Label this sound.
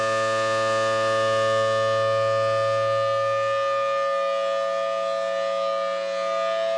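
warning siren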